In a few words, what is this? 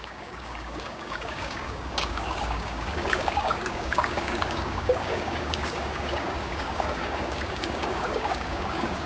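water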